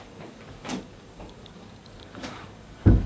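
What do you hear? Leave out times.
A short hiss.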